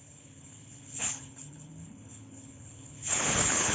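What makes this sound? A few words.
hiss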